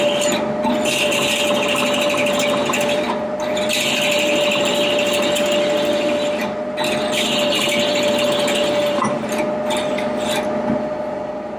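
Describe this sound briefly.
Manual milling machine drilling a hole in a metal T-nut blank: a steady spindle whine under the harsh scraping and crunching of the drill cutting, which comes in stretches with short breaks.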